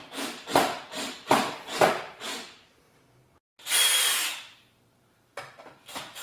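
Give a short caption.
Cordless drill/driver running in a quick series of short bursts.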